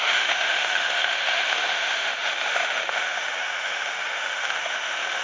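Rice, paneer and onion frying in oil in a pressure cooker, a steady sizzle with a metal ladle stirring and scraping through it. The dry rice is being toasted in the oil before any water goes in.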